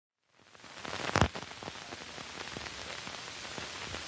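Steady hiss fading in from silence, with scattered crackles and one loud pop about one and a half seconds in: the surface noise of an old film soundtrack as it starts.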